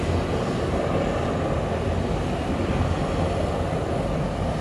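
McDonnell Douglas MD-80 airliner running steadily during pushback, a constant rumble with a faint high whine on top.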